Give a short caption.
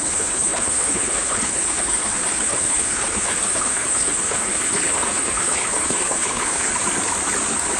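A stream running steadily, with a constant high-pitched insect chorus over it.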